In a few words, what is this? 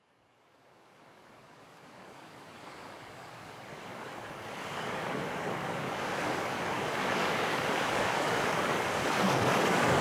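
waves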